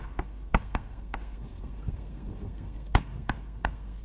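Chalk writing on a blackboard: sharp taps of the chalk stick against the board, several in the first second and a half and three more near the end, with faint scraping between.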